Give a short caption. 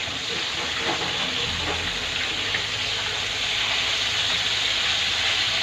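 Breaded sardine fillets frying in hot oil in a pan: a steady sizzling hiss, with a few light clicks as pieces are lifted out with a fork.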